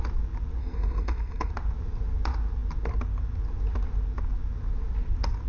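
Typing on a computer keyboard: scattered, irregular key clicks over a low steady rumble.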